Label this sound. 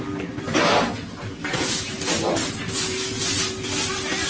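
vegetation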